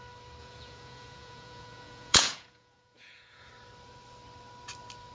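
A single sharp shot from a 5.5 mm Xisico XS28M air rifle, about two and a half seconds in, over a steady background hum.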